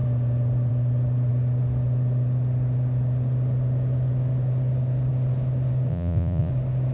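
Suzuki four-stroke outboard motor running at a steady cruising speed as the skiff planes across open water: an even, unchanging drone over a rush of water and wind.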